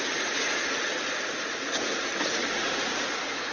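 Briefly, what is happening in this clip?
City street traffic.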